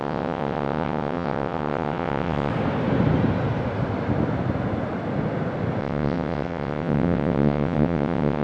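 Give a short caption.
Pacific Ocean surf breaking on a sandy beach.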